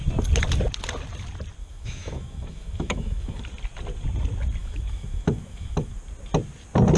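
Scattered knocks and clatter on the hull of an Ascend FS128T fishing kayak as an angler handles and lets go of a fish, over a low wind rumble on the microphone. The loudest knocks come in a short cluster about seven seconds in.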